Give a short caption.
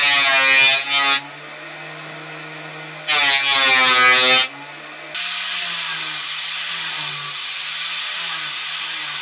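Angle grinder with a sanding disc on a rubber backing pad, running and sanding a wooden piece.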